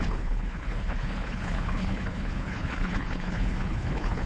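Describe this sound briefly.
Mountain bike riding fast down a rocky dirt trail: a steady rumble of wind and tyres on the camera microphone, with constant knocks and rattles as the bike crosses rocks.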